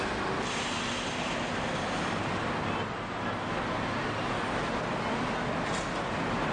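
Steady traffic noise from buses running at an airport kerb, with a brief hiss about half a second in.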